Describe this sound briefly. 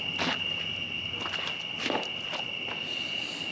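Wood fire crackling in a steel portable fire pit, with a few sharp pops, over a steady high cricket trill.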